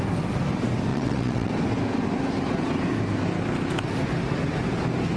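Steady low rumble of road traffic noise, with a faint click about four seconds in.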